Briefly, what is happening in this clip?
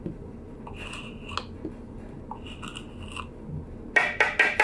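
Kitchen handling while measuring dry ingredients: measuring spoons clinking and tapping, and baking powder and salt containers handled and set down on the counter. The sounds come as scattered light clicks, taps and rustles.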